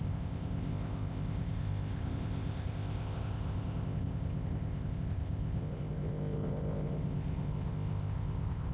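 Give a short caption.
1967 Chevrolet Nova's engine heard from inside the cabin while driving in traffic: a steady low rumble.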